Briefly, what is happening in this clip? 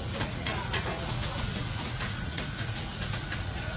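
Beef sizzling on a steel teppanyaki griddle while a metal spatula scrapes across the plate and chops the meat, with several sharp metal taps.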